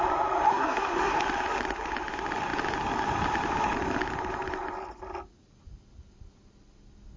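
Traxxas Slash RC truck running, its electric motor and drivetrain whining steadily over tyre and ground noise, heard from a camera mounted on the truck. The sound cuts off suddenly about five seconds in, leaving only a faint low hum.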